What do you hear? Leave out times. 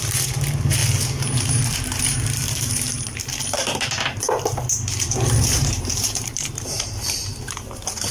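Hard plastic parts of a Beyblade stadium being handled and fitted together, with small red plastic stoppers pressed into the stadium: scattered clicks and knocks, with a little plastic crinkling.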